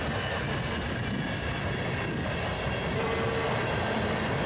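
Freight train cars rolling past at speed: a steady, loud rumble of steel wheels on rail with rapid clicking over the rail joints.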